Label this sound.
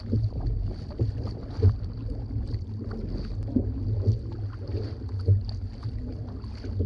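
kayak paddling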